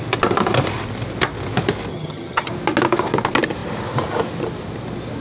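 Sharp clicks and light clatter of plates of mini kimbap rolls being picked up and set down on a counter, coming in irregular clusters over the first three and a half seconds and then easing off.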